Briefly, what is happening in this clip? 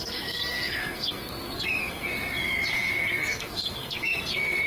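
Small songbirds chirping: a steady scatter of short, high chirps throughout.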